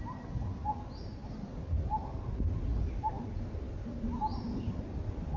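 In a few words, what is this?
bird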